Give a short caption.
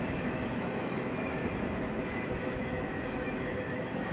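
Cars of a BNSF intermodal train (trailers on flatcars and double-stack well cars) rolling past steadily: a continuous rumble of steel wheels on the rails, with a faint, thin high ringing tone over it.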